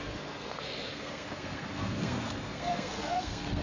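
Jeep Wrangler Rubicon's engine running low and steady as it crawls up a rock ledge, faint, swelling slightly about two seconds in.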